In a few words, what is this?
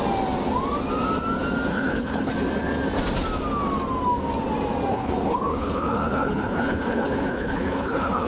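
siren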